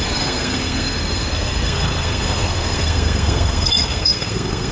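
Street traffic on a wet road: a steady low rumble of passing scooters and autorickshaws. Two short, high-pitched beeps come about four seconds in.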